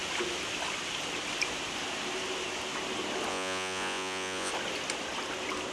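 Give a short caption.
Wire whisk stirring a thin, vinegar-based sauce in a stainless steel saucepan, a steady watery swishing.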